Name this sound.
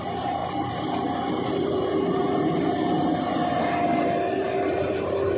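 harvester engine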